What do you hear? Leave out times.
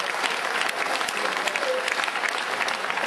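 Large audience applauding steadily and without a break, with a few short calls or whistles rising above the clapping.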